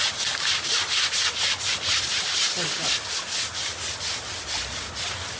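Rhythmic scrubbing strokes, about three a second, of an elephant's hide being scrubbed during its bath.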